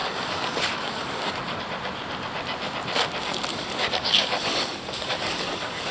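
Spirit box (ghost box) radio sweeping through stations: a steady hiss of static broken by rapid faint ticks, with a couple of brief louder bursts a little past the middle.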